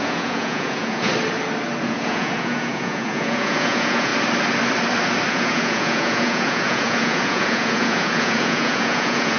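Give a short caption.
Steady running noise of a Reed Rico B112 hydraulic two-die thread rolling machine, a constant hum under a broad hiss.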